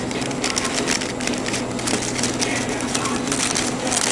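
Rolling paper and cannabis rustling and crinkling between the fingers as a joint is hand-rolled, a run of small irregular crackles that grows louder near the end, over a steady low hum.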